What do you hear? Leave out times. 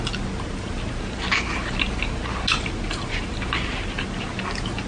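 A person biting and chewing a crisp tortilla chip, close to the microphone.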